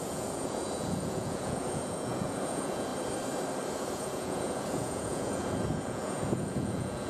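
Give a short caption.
United Airbus A320-family jet airliner landing: a steady, continuous jet engine noise through the approach, flare and rollout on the runway.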